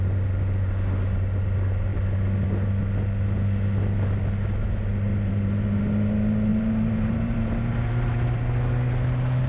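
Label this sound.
vehicle engine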